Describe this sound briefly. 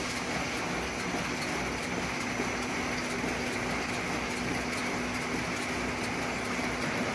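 Stainless steel roller grading machine running, its rollers turning under a load of small tomatoes that it sorts by size. A steady, even mechanical noise with a low hum and a faint high whine.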